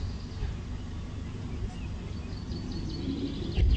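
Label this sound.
cow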